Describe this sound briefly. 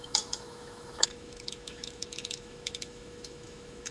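Glass stir rod clinking and tapping against the inside of a glass beaker while a mixture is stirred.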